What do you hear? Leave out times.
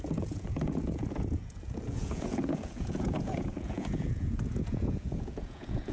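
Wind buffeting the microphone, with irregular taps and patter as a cast net full of wet anchovies is shaken out into a plastic cooler.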